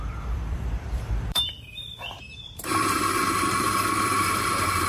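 Outdoor rumble, then a couple of light clinks. From about two and a half seconds in, an espresso grinder's motor starts and runs steadily with a high whine, grinding coffee beans.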